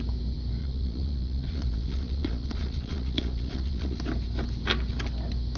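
Small clicks and scrapes of a coax cable connector being unscrewed and pulled off an MFJ-259B antenna analyzer, with one sharper click about five seconds in, over a steady low hum.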